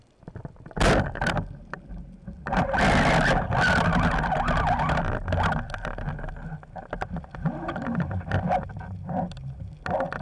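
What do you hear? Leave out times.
Underwater sound of a speargun and diving gear being handled, picked up by a camera mounted on the gun.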